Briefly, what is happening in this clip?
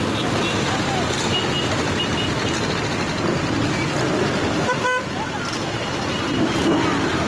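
A long stream of motorcycles riding past at low speed, their engines running and revving, with short horn toots sounding again and again.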